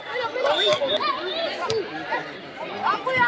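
Several voices on a football pitch, shouting and calling over one another, with a couple of sharp knocks, one about one and a half seconds in and another near the end.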